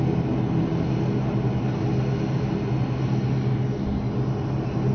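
Turboprop airliner's engines and propellers running with a steady low hum of several held tones, heard from inside the cabin as the plane taxis after landing.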